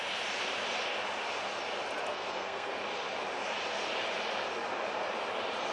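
Boeing 787-8 Dreamliner's GE GEnx turbofan engines running at low taxi thrust: a steady rushing jet hiss that swells and fades slightly every second or two.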